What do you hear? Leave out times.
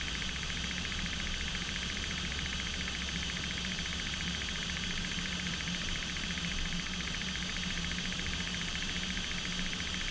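Aircraft engines running steadily in level flight, heard inside the cockpit: a constant drone with a low hum and a higher whine that hold the same pitch throughout.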